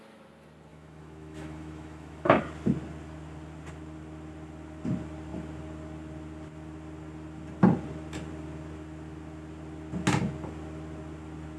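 Hammers being hung one after another in the slots of a plywood wall rack: four wooden knocks about two to three seconds apart, each followed by a softer second knock as the hammer settles against the rack. A steady low hum runs underneath.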